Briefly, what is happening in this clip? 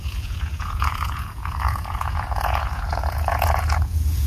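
Water poured from a metal cup into a collapsible silicone bowl.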